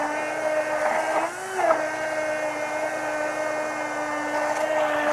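Handheld immersion (stick) blender motor running steadily, pureeing shrimp bisque in a tall stainless steel cylinder. Its pitch briefly dips and then rises just before one and a half seconds in.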